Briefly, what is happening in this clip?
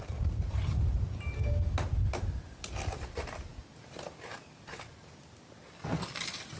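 Mortar trowel scraping and clicking against a hawk and the stones of a wall being repointed, in short irregular scrapes and taps.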